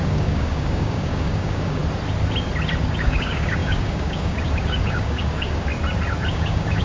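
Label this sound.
bulbul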